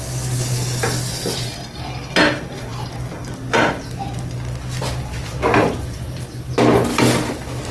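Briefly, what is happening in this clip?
Dishes knocking on a gas stovetop: several sharp clacks.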